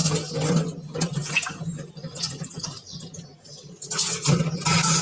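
Boiled spinach being handled in a glass bowl of water in a steel sink: irregular wet rustling, small taps and patter, with a louder splashing burst near the end. A steady low hum runs underneath.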